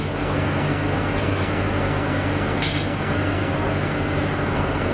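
ZDM3 narrow-gauge diesel locomotive idling steadily at close range, with two short metallic clinks from the coupling between engine and coach, one at the start and one about three seconds in, as it is being coupled up.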